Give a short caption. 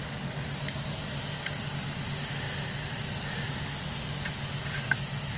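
Claas Lexion 780 combine harvester running while cutting wheat, with the John Deere 6215R tractor pulling the chaser bin alongside: a steady engine drone with a low hum. It grows louder.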